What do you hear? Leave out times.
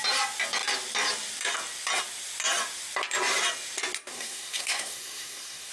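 Metal spatulas scraping and clacking on the steel top of a Blackstone griddle as zucchini and yellow squash noodles are tossed, over steady sizzling.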